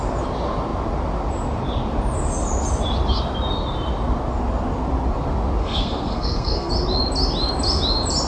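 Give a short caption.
Small songbirds chirping and calling in short, quick runs of high notes, scattered through, over a steady low background rumble.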